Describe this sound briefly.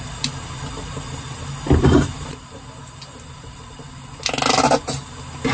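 Plastic squeeze bottles of ketchup and mustard squirting sauce.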